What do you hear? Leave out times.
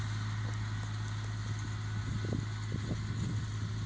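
Air-cooled Deutz diesel tractor engine running steadily under load while pulling a rotary hay rake.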